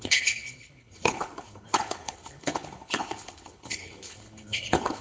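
A frontenis rally: the rubber ball is struck with rackets and smacks off the front wall and floor, giving a run of sharp, irregularly spaced knocks, about seven of them.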